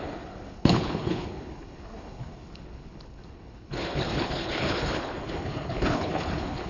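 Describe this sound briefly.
Rustling and scuffing of a player's gear moving right at the microphone.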